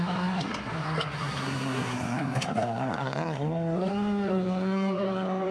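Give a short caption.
Rally cars driven flat out on a gravel stage: engines revving high, the note climbing through the gears and dropping sharply at shifts and lift-offs several times over, with gravel and tyre noise under it.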